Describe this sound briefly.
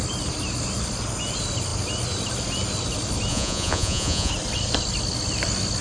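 Steady high drone of insects over a low, steady rumble.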